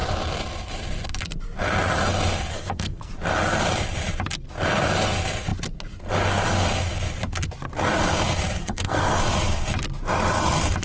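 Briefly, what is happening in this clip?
A steel chef's knife slicing through a packed roll of kinetic sand, over and over.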